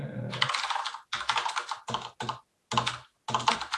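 Typing on a computer keyboard: short runs of keystrokes with brief pauses between them.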